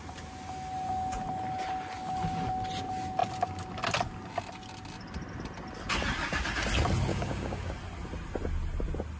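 A steady warning chime tone sounds, then keys click at the ignition. The 2014 Chevrolet Silverado 2500's V8 is then cranked by the starter and catches about six and a half seconds in, settling into a steady low idle.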